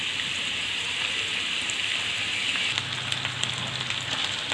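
Chopped onions frying in hot oil in a pan, giving a steady sizzle.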